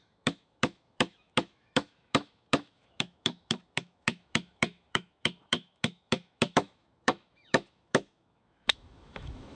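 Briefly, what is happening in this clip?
Mallet driving a chisel into a green oak slab, cutting recesses for wooden key patches over the splits.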